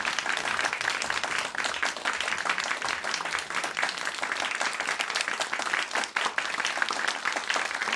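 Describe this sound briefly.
Theatre audience applauding the cast at the curtain call.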